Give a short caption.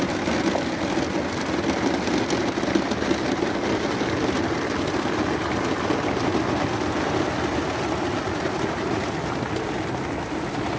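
Heavy, steady rain, heard from inside a camper van through an open window.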